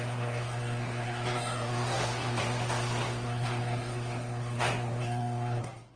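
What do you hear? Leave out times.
Electric garage door opener running, its motor giving a steady low hum while the sectional door rattles along its tracks.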